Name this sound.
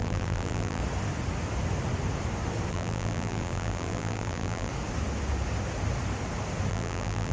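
noise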